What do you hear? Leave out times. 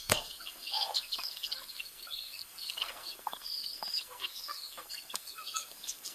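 Chickens clucking.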